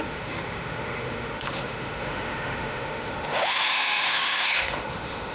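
Bench drill motor starting up with a quickly rising whine and running for about a second, driving a 10-32 thread-forming screw on a T20 Torx bit into a plain drilled hole in metal. The screw forms its own thread as it goes in. A short click comes before it.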